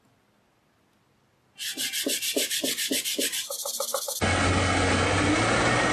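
About two seconds in, a small wooden wheel rim is rubbed back and forth on sandpaper glued to a flat block, in quick even strokes about five a second. Halfway through, this switches abruptly to a cordless drill running steadily. The drill spins a wooden wheel on a mandrel against sandpaper held in the hand, a steady hum with a faint whine.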